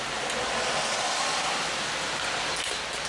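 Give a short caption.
Steel bolts clinking against one another and against a cast-metal outboard engine part as they are handled and set into its holes.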